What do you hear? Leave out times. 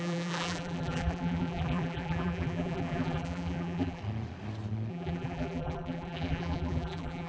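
Racing trucks' diesel engines running hard past on a wet track, the engine note stepping up and down with gear changes.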